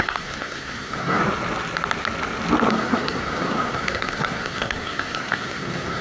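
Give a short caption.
Steady rain falling.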